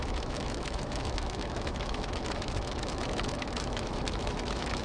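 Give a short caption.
Rain hitting the roof and windshield of a car driving on a highway, over steady engine and tyre noise.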